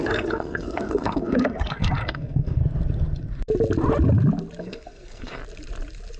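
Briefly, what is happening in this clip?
Underwater sound picked up by a diver's camera.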